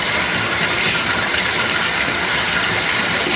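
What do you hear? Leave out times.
Tap water gushing steadily into a bathtub as it fills.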